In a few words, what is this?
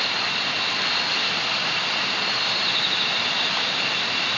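rain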